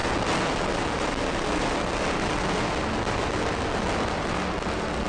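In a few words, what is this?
rocket engine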